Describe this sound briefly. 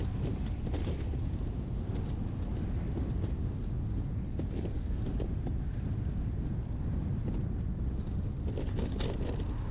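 Wind rumbling on the microphone of an action camera riding along on a bicycle.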